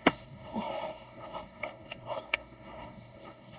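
Steady high-pitched drone of insects chirring, two constant tones held throughout. Over it, a sharp click about a third of half a second in and faint short rustles and snaps as a hand picks wild mushrooms out of soil and dry leaf litter.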